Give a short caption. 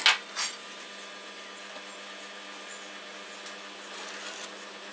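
Marking tools handled on a wooden board and workbench: a steel rule, square and pencil scraping and knocking on the wood.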